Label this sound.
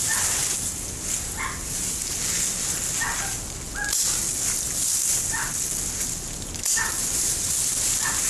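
pruning shears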